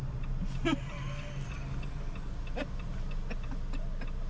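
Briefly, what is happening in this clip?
Steady low rumble of a moving car heard from inside the cabin: engine and tyre road noise.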